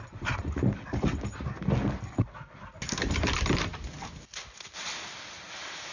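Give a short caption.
A yellow Labrador retriever and another dog play-fighting, with dog panting and short vocal sounds.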